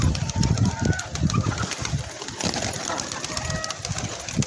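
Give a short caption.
Domestic pigeons flapping their wings as they take off and fly, a scattered clatter of quick wing beats.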